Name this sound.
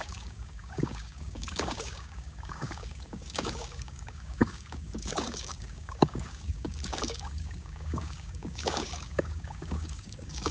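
boat paddle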